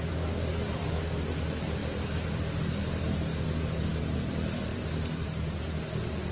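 Steady low droning hum with a steady high-pitched whine above it. The level never changes and there are no animal calls.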